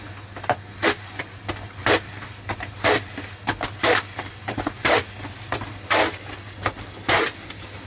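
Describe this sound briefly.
Thin wooden rolling pin rolling out flatbread dough on a board.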